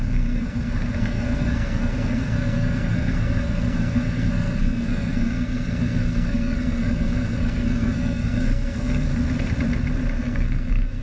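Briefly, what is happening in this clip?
Light aircraft engine and propeller of a RANS S7 Courier floatplane running at low taxi power on the water, the note shifting a few times as the throttle is worked.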